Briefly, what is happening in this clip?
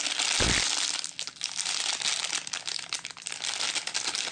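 Clear plastic packaging bag crinkling and crackling as a large foam croissant squishy inside it is squeezed and turned in the hands.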